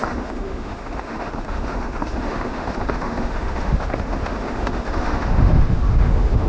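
Mountain bike rolling fast down a dirt trail: tyres crunching over loose dirt and rock, with scattered small clicks and rattles, and a low rumble that swells about five and a half seconds in.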